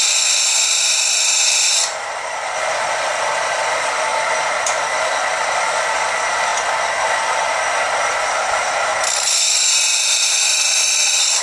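Homemade tool grinder running, its belt-driven electric motor and wheel giving a steady whir. Two louder stretches of high hiss lie over it, one at the start lasting under three seconds and another about nine seconds in, each cutting off suddenly.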